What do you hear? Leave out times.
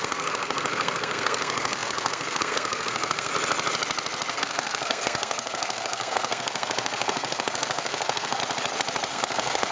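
The single-cylinder engine of a 1920 Briggs & Stratton Flyer's motor wheel running with a fast, even popping beat.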